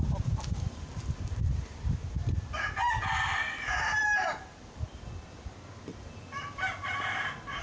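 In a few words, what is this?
rooster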